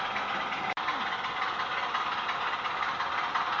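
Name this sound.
model train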